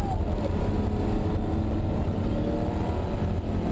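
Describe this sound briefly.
Ruf CTR 'Yellow Bird' twin-turbo air-cooled flat-six under hard acceleration, heard from inside the cabin: the engine note climbs through the gears, dropping back at each upshift.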